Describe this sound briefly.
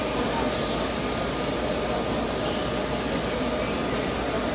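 Steady background din of a busy exhibition hall, with a constant hum and distant chatter.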